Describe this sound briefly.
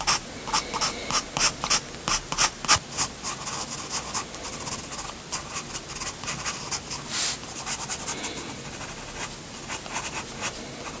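Soft 7B graphite pencil (Prismacolor Turquoise) scratching on sketchbook paper.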